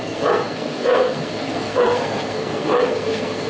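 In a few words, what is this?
dog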